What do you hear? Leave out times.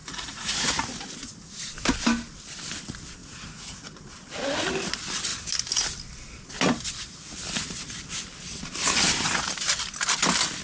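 Objects being handled: irregular sharp knocks and clinks with rustling between them.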